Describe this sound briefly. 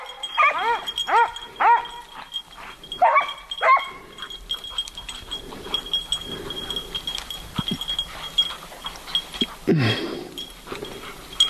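Hunting hounds baying on a bobcat track.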